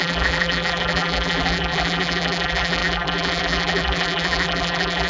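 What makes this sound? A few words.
crossing bell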